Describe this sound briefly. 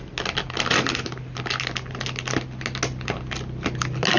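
A thin clear plastic bag crinkling and crackling as it is handled and cut open with small scissors.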